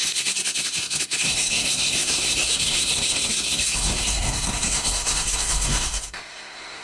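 Rapid, even scraping strokes on the rusty tin-plate body of a 1951 Sutcliffe clockwork toy submarine as the rust is worked off. The strokes stop near the end.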